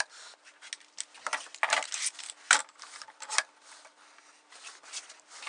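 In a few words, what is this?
workshop handling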